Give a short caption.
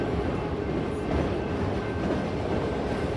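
Freight cars of a Union Pacific mixed freight train rolling past at track side, a steady heavy rumble with wheels clacking over the rail joints.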